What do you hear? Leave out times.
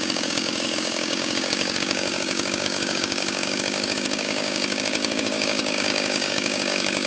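Stihl 036 (MS 360) two-stroke chainsaw running steadily.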